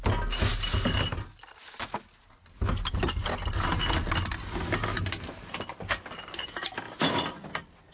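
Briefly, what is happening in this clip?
Glass beer bottles and aluminium cans clinking and clattering, handled one after another as they are picked out of a plastic wheelie bin and dropped among other bottles. Irregular dull knocks of handling against the bin come in between.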